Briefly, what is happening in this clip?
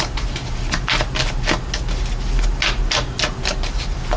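A tarot deck being shuffled by hand.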